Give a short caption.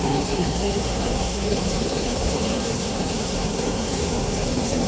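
Sydney Trains Tangara electric train set standing at an underground platform, its onboard equipment humming steadily.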